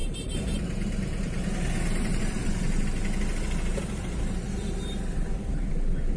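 Steady engine hum and road noise from a vehicle driving along a city street, with traffic around.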